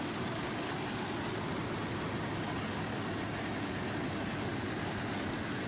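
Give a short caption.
Yanmar AW82V rice combine harvesters working the crop: engine and threshing machinery running steadily and unbroken.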